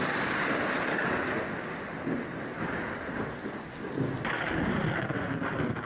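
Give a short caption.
Rolling thunder.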